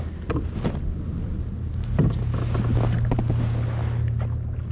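A few knocks and taps of gear on a fishing kayak, then a steady low hum from about two seconds in.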